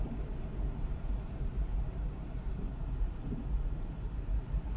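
Car driving along a road: steady engine and tyre noise.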